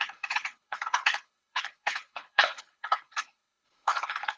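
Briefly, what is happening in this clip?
Computer keyboard keys tapped in short quick runs with pauses between, deleting typed text.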